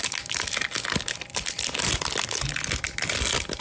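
Wrapper of a Tim Hortons hockey card pack crinkling and tearing as it is ripped open by hand, a dense run of irregular crackles.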